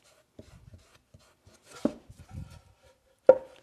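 A small cradled wooden panel being handled on a work table: light scuffs and a few wooden knocks, the sharpest near the end as it is picked up.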